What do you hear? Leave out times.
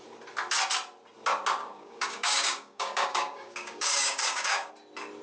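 Construction work overhead on scaffolding: irregular knocks and clatters of tools against metal and timber.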